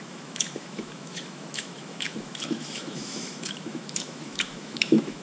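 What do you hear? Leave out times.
A person chewing boiled polar bear paw meat and pulling it off the bones by hand: soft, scattered mouth clicks and smacks.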